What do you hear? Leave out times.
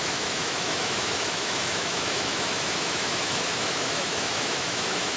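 Mountain waterfall, two strands of water pouring down a rock face into a pool, making a loud steady rush.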